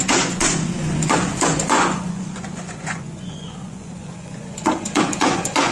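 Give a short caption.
Hammer driving nails into plywood panels, in three runs of sharp blows with a pause in between.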